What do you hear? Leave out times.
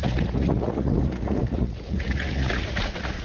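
Wind buffeting the camera microphone while a mountain bike rolls down rocky, dirt singletrack, with a steady rush and a constant clatter of small knocks and rattles from the bike over rough ground. The noise eases off briefly a few times.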